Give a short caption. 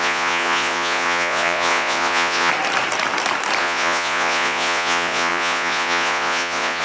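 Audience applauding: many hands clapping, steady throughout.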